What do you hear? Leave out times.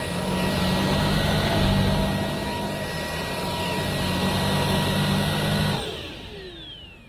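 Hoover H Free 500 cordless stick vacuum running over carpet.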